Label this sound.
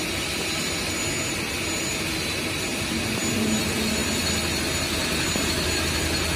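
boring mill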